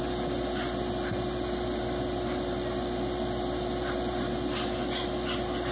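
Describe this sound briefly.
A pitbull and a basset hound play-fighting on a bed.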